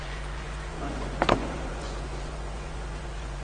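Steady electrical hum through the sound system's microphone line, with a sharp double knock about one and a half seconds in from the headset microphone being handled.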